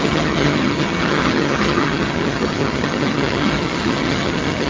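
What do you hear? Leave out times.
Freight cars of a long freight train rolling past close by: tank cars, boxcars and autoracks. There is a steady rumble of steel wheels on rail, with repeated clicks as the wheels cross rail joints and a thin wheel squeal at times.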